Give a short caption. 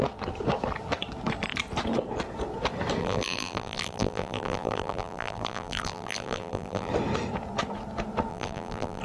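Close-miked eating sounds: chewing a mouthful of raw seafood and fish roe.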